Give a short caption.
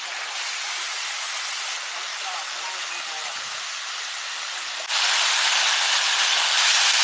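Water of a rocky mountain stream running over stone slabs and small cascades: a steady rush of flowing water.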